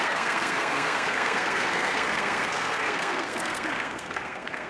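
Audience in a large hall applauding, the clapping dying away over the last second or so.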